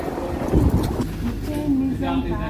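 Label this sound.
wind noise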